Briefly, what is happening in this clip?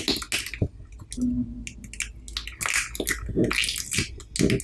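Adhesive pull tabs being stripped out from under a smartphone's batteries to free them from the frame: a run of irregular crackling and short tearing sounds, with small clicks and knocks.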